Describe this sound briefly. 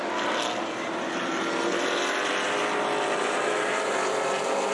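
Pro Late Model stock cars racing on a paved short-track oval, their engines running loud at high revs.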